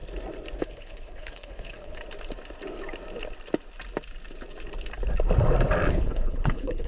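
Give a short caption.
Water sloshing and gurgling around a camera held underwater by a snorkeller, over a steady low rumble, with scattered small clicks.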